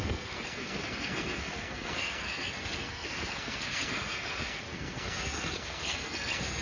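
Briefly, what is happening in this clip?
Open-top aggregate cars of a freight rock train rolling past, their steel wheels clicking over the rail joints.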